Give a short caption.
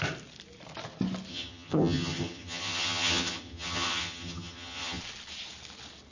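Light taps and scrapes of a cardboard box being opened.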